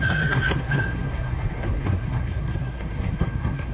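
Small park ride train's engine running steadily, a low rumble, with light clicks and rattles from the cars on the track.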